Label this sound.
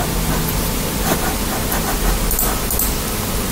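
mouse click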